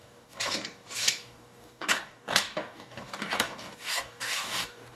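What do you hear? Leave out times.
Bar clamps being loosened and slid off a glued-up wooden table top.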